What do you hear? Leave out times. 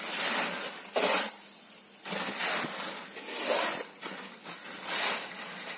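Handfuls of soaked paddy grain scooped and poured into a rice sack.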